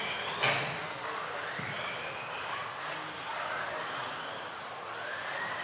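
Off-road RC racing cars' electric motors whining, their pitch rising and falling as the cars accelerate and slow around the track. A sharp knock sounds just under a second in.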